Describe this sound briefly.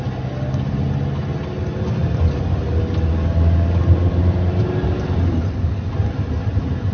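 Car engine heard from inside the cabin, pulling along a winding road with tyre and road noise.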